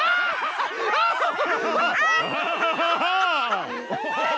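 Several people laughing at once, their laughs overlapping in rising and falling peals.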